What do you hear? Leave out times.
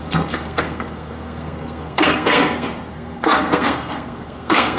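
A few sharp knocks and clunks.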